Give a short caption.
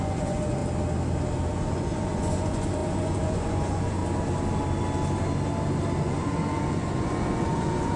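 DAF DB250 double-decker bus under way, heard from inside on the upper deck.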